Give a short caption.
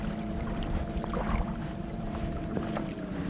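Boat's outboard motor running steadily under way.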